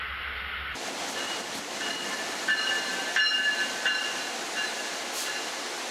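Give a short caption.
Amtrak passenger train standing at a station with its diesel locomotive idling: a steady low hum and hiss.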